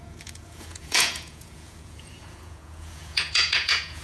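Obsidian being worked with knapping tools: one sharp click about a second in, then four quick glassy clicks close together near the end, with a short high ring.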